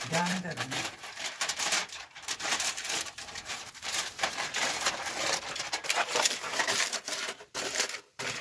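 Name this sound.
aluminium foil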